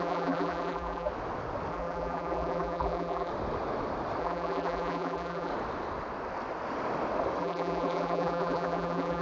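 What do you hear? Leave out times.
Small sea waves washing and breaking over a rocky shoreline shelf.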